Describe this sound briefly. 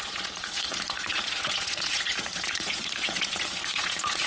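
Batter-coated tilapia fillets frying in hot oil in a pan: a steady, dense sizzle and crackle with many sharp pops.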